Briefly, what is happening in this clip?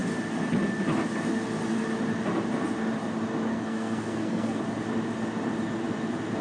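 Running noise heard inside a JR East E233-0 series electric multiple unit at a steady pace.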